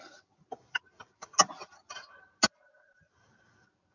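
A handful of short, sharp clicks and knocks at irregular intervals from a mould clamped against the nozzle of a small plastic injection-moulding machine while plastic is pushed in, followed by a faint steady whine.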